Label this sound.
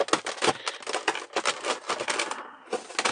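plastic packaging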